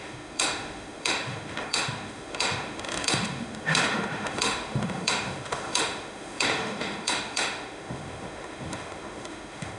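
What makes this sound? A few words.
ticking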